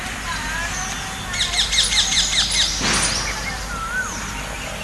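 Birds calling in the background, with a quick run of about nine short, falling chirps about two seconds in and a few single whistled notes; a brief rustle about three seconds in.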